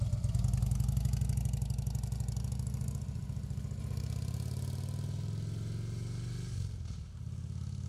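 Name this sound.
motorcycle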